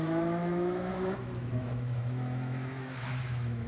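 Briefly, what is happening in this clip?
E46 BMW M3's straight-six engine revving hard through the gears at racing pace, its pitch climbing and falling again and again as it shifts and brakes.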